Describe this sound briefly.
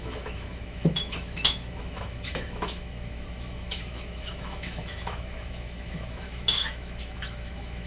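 Spoons and forks clinking and scraping on plates as people eat: a few scattered sharp clinks over a low steady hum.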